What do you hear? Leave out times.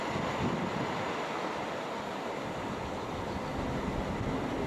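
Freight train of bogie hopper wagons rolling away along the track, a steady noise of wheels on rails.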